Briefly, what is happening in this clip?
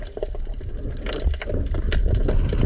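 Underwater sound picked up by a diver's camera: a steady low rumble of moving water with scattered sharp clicks and crackles throughout.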